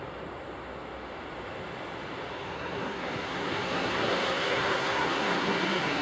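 Electric locomotive hauling a freight train of tank wagons, approaching and passing close by: the rolling noise of wheels on the rails grows louder and is loudest from about three and a half seconds in, as the locomotive passes and the tank wagons roll by.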